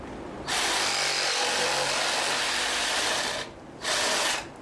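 Cordless reciprocating saw cutting through a PTO drive-shaft tube clamped in a vise, in one long run and then a short second run as the cut finishes. A sharp clack comes just before the end.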